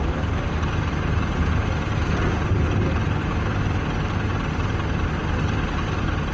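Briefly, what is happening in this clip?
Heavy engine of harbour craft or machinery running steadily.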